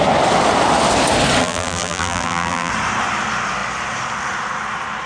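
A car driving past on the road, its engine and tyre noise swelling for about two seconds, then fading away.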